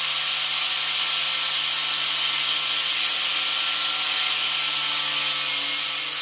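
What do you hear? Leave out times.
Angle grinder with a wire wheel running steadily against the truck's sheet-metal cab-corner seam, stripping seam sealer and paint: a steady motor whine under a harsh scratching hiss.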